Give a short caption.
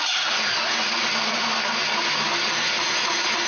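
DeWalt 18V cordless combi drill driving a hole saw into a metal plate.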